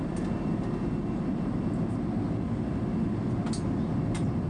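Steady low rumble of a jet airliner's cabin with its engines running while it holds for takeoff, with two faint clicks near the end.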